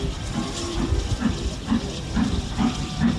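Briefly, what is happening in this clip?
Steam locomotive working slowly.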